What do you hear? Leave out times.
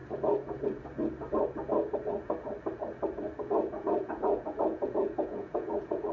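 Ultrasound scanner's Doppler audio playing a 7-week embryo's heartbeat.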